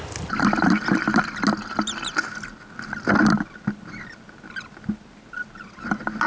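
Two people paddling a canoe: paddle strokes and drips in the water with scattered knocks of the paddles against the hull. The loudest knock comes about three seconds in, and a quick cluster of knocks comes near the end.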